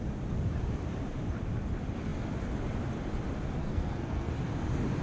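Ocean surf washing up on the beach in a steady rush, with wind buffeting the microphone.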